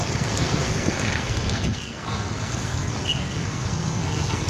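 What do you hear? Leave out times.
Steady city road traffic noise from cars and auto-rickshaws passing on a busy road.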